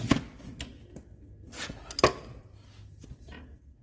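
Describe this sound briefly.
Steel wrenches clinking and scraping on a tight 9/16 engine-mount bolt and nut: stretches of scraping and rattling with a few sharp metallic clinks.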